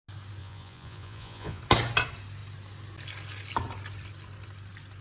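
A steel spoon stirring potatoes and peas frying in a steel kadhai, with a faint sizzle over a low steady hum. The spoon knocks sharply against the pan twice about two seconds in, and once more, softer, a little later.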